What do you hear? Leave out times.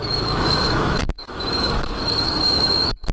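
Loud street traffic noise in a narrow lane, with motor scooters riding past close by and a thin, steady high whine throughout.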